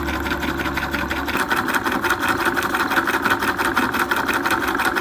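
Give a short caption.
Small homemade machine of an electric motor driving rubber belts, pulleys, flywheels and crank linkages, running at speed with a fast, even mechanical clatter and whir.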